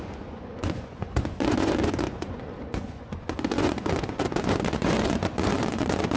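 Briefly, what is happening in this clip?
Starmine fireworks barrage.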